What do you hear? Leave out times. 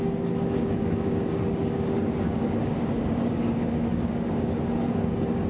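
Cabin noise inside a Boeing 737 airliner on approach: a steady drone of engines and rushing air, with a low hum of a few even tones that holds unchanged.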